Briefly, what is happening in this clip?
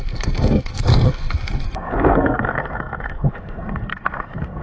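Sea water sloshing and gurgling around a camera while snorkelling.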